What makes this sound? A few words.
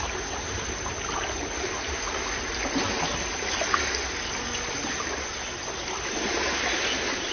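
water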